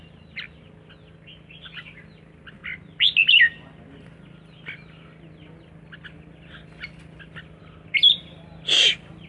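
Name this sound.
bulbul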